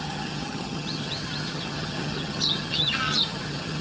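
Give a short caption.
Birds chirping over a steady outdoor hiss.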